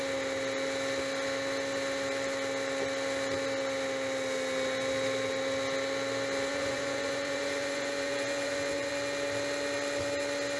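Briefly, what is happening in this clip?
Honda Magna V4 motorcycle engine running steadily at highway cruising speed, a constant engine note with wind rush underneath.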